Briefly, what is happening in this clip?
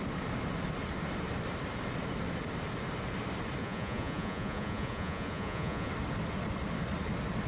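Steady road and wind rumble of a car driving along, heard from inside the car.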